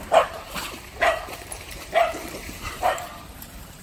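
A dog barking five short barks: two in quick succession, then about one a second, the second bark the loudest.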